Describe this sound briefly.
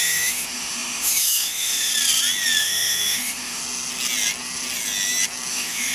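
Electric nail drill with a coarse barrel bit filing down an artificial nail: a steady motor hum under a gritty grinding that comes and goes in short passes.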